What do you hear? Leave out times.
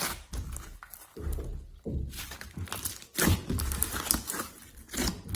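Hands kneading, squeezing and stretching a large mass of slime mixed with clay in a glass dish: a continuous run of irregular wet squishes and sharp crackling clicks.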